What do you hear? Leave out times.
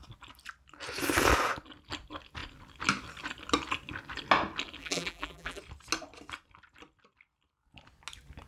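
Close-miked eating of spicy stir-fried instant noodles: wet chewing and mouth smacks throughout.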